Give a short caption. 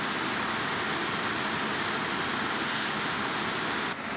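Steady, even rushing noise of a fully involved house fire, the fire burning through the roof blending with the running fire apparatus.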